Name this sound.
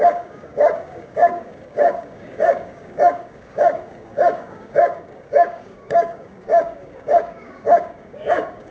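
dog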